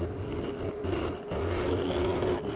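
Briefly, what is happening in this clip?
Milling machine cutting an aluminium block with an end mill: a steady hum under a rough, scraping cutting noise that swells and eases.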